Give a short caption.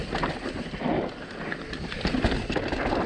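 Mountain bike running down a rough dirt trail: tyres rolling over dirt and rock with the bike clattering and knocking over the bumps throughout.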